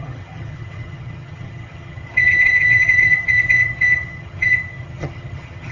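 Whirlpool electric range's control-panel keypad beeping as the bake time is stepped up with the arrow key: a quick run of high beeps lasting nearly two seconds, then two single beeps, over a steady low hum.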